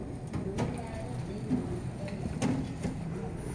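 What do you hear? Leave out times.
Indoor public-space ambience: low murmur of voices over a steady hum, with a few sharp clicks and knocks of cups, dishes and skewers being handled at a food counter.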